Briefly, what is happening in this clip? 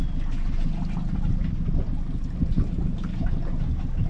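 Wind rumbling on the microphone and water lapping around a small boat's hull, steady throughout, with a few sharp knocks.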